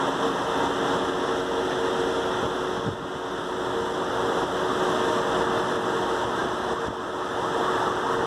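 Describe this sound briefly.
São Paulo Metro L-series train standing at the platform with its onboard equipment running: a steady mechanical noise with a hum of a few steady tones.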